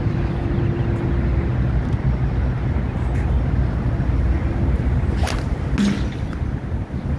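Rope sling whipped through a throw of a tennis ball: a sharp crack, then a louder sharp crack about half a second later, over steady wind noise on the microphone.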